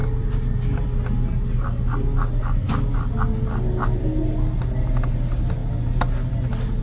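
Logitech Pebble Mouse 2 M350s being handled and slid on a wooden desk, making soft scraping. A quick run of light ticks comes about one and a half to three and a half seconds in, and a single sharper click comes near the end, over a low steady hum.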